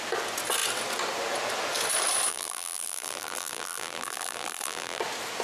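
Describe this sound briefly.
A Chinese cleaver chopping cooked pork offal on a wooden cutting board: a run of sharp knocks, uneven and irregular.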